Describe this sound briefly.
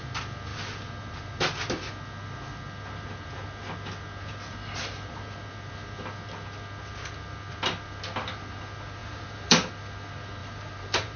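LED T8 tubes and the ceiling light fixture being handled and pushed into place by hand: scattered light clicks and knocks of plastic and metal parts.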